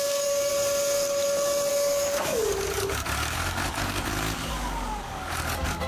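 Small electric motor of a toy dump truck's tipper whining steadily, then winding down with a falling pitch about two and a half seconds in, while sand hisses as it pours out of the tipping bed.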